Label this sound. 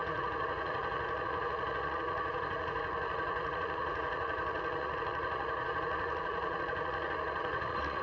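ATV engine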